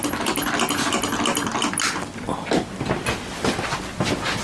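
Model solenoid engines running with a rapid, even ticking clatter, about five clicks a second, which breaks off about two seconds in with a louder click and then only a few scattered clicks.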